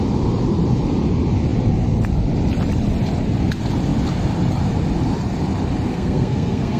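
Steady, loud wind rumbling on the microphone over the wash of surf breaking on the reef.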